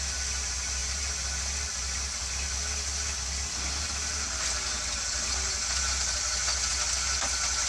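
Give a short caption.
Rock-crawling Jeep engine idling steadily.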